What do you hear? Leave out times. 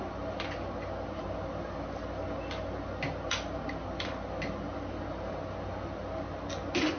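Scattered light clicks and taps of a hair flat iron being clamped and drawn down the hair, over a steady low background hum.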